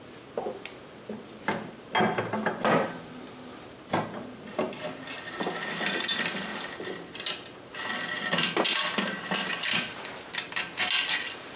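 Steel engine parts clinking and knocking against an aluminium crankcase as the crankshaft and transmission shafts are lifted out of a Honda CBR1000F crankcase half: irregular sharp clanks in clusters, the loudest run about eight and a half to ten and a half seconds in.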